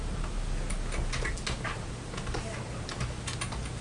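Computer keyboard keys pressed in a scattered, irregular series of light clicks, over a faint steady low hum.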